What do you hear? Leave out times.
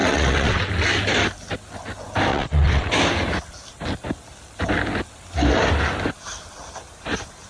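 A canvas-and-leather handbag being handled.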